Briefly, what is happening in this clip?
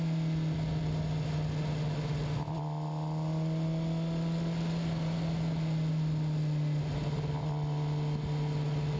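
Suzuki sport bike's engine running at highway cruising speed under rushing wind, one steady engine note throughout.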